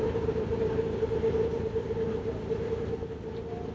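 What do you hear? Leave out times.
Engine running steadily, with a constant mid-pitched hum over a low rumble.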